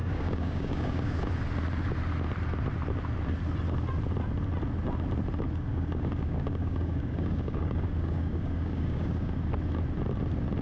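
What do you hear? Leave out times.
Steady engine and road noise of a vehicle driving at an even pace, a constant low rumble, with some wind noise on the microphone.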